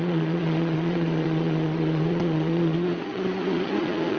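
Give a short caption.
High-powered countertop blender running at full power, blending a thick tuna and spinach shake.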